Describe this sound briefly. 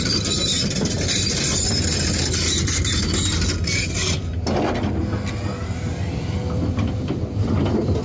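Excavator diesel engine running steadily while grading.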